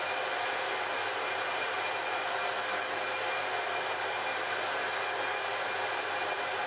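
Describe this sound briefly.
Metal lathe running steadily at speed with its four-jaw chuck spinning, a steady whine of motor and gearing over an even hiss.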